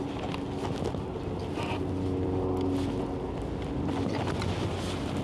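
Plastic clicks and knocks of a Tesla Supercharger plug with a NACS-to-CCS1 adapter being unlatched and pulled out of an electric car's charge port after a charging error. There are a couple of clicks about a second in and a louder cluster of clicks about four and a half seconds in, over a steady low hum.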